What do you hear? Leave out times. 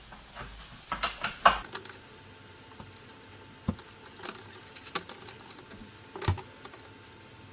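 Scattered clicks and clinks of metal CNC kit parts being handled.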